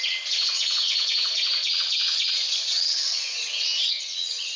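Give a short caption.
A chorus of many birds chirping and calling at once, with short high-pitched notes overlapping thickly.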